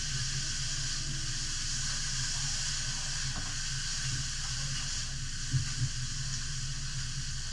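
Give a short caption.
Kobe beef steak sizzling on a steel teppanyaki griddle, a steady hiss, over a low steady hum.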